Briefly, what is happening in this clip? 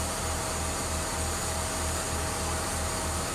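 Passenger river ferry's engine running steadily, heard from on board: a loud, low drone with a fast pulse and a hiss of noise above it.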